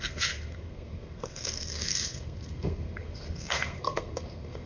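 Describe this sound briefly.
Hard plastic cosmetic cases being handled: irregular sharp clicks and taps as a makeup compact and a hinged multi-compartment glitter case are opened, closed and tapped.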